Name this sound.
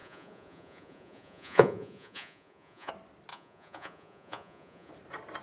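power ratchet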